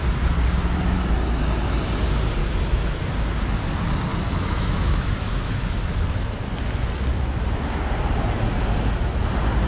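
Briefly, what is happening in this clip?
City street traffic: cars passing in a steady stream.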